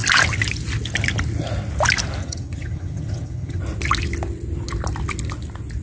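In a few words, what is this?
water splashing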